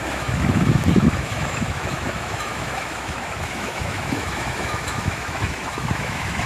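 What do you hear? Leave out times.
A herd of water buffalo wading and splashing through shallow water, with wind buffeting the microphone in low gusts.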